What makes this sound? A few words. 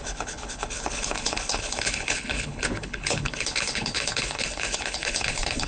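toothbrush scrubbing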